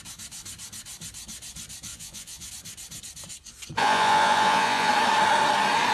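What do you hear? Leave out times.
Knife handle scales being sanded by hand with sandpaper: rapid back-and-forth rubbing strokes, with two short pauses.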